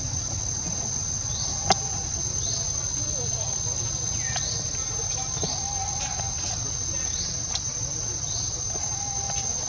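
Insects droning outdoors with a steady high-pitched tone, joined by short rising chirps about once a second. A sharp click comes about one and a half seconds in and a fainter one near the end.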